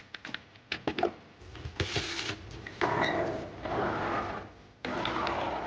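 Toy cars handled on a tabletop: a quick run of small clicks and knocks, then several short stretches of rolling, scraping noise as the diecast car and plastic excavator are pushed along the surface.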